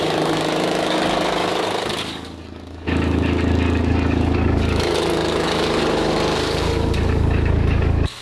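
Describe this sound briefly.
Chaff cutter chopping green fodder, its machinery running steadily. It grows louder in three long stretches as the fodder is fed through the blades.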